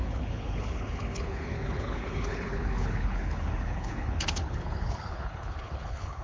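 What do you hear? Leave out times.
Road traffic on a busy street: a steady low rumble with cars swishing past.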